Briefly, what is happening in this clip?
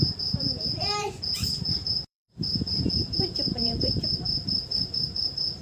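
Insect chirping.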